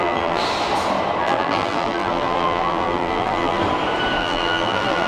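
Steady mechanical din of a robotic car-body welding line: a dense, even noise with faint high whines at several pitches coming and going, and a few short hisses in the first two seconds.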